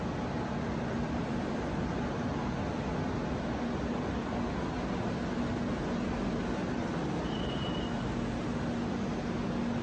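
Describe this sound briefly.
Madrid Metro trains running through an underground station: a steady rumble of wheels on rail with a low motor hum.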